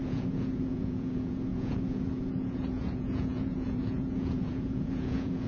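Steady background room noise: a low rumble under a constant hum, with a few faint soft clicks.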